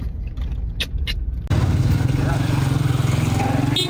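Street traffic: a loud, steady engine hum with road noise that starts suddenly under half way through. Before it there is a quieter low rumble with two short clicks, about a second in.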